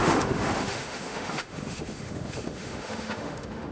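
Wind and water rushing out on open water. The sound is an even noisy haze, loudest in the first second, then easing to a steadier, lower level.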